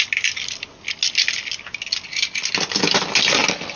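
Diecast metal toy cars clinking and clattering against each other as they are rummaged through in a plastic box: a run of small sharp clicks that grows into denser rattling about three seconds in.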